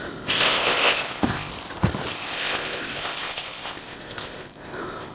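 Dry leaf litter rustling and crunching as it is disturbed, loudest from about a half to one seconds in, then continuing more softly.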